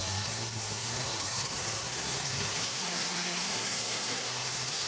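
Supercharged engine of a two-wheel-drive pulling truck idling hooked to the sled before its pull: a steady low running note that steps up slightly in pitch about halfway through.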